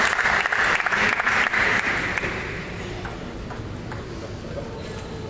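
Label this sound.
applause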